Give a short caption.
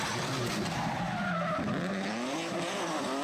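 BMW E36 rally car braking into a corner and sliding through it, with tyre noise.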